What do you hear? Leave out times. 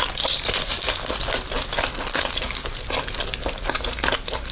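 Close-up eating sounds: a whole chili-coated chicken torn apart by hand, with meat bitten off and chewed. Many short, sharp clicks and smacks follow one another throughout.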